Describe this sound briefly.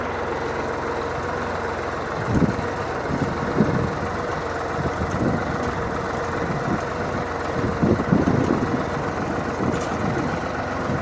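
Tractor's diesel engine running steadily while it pulls a multi-row seed drill through loose tilled soil.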